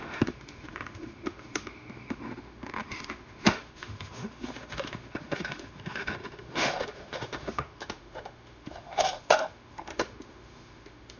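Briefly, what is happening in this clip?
A cardboard box being opened and small plastic car accessories, a black push-lid car trash bin among them, being unpacked and handled: irregular clicks, taps and scrapes of plastic and cardboard, a few of them sharper and louder.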